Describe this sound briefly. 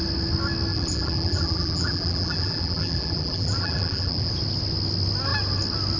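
Steady high-pitched summer insect chorus, with faint bird calls coming and going underneath.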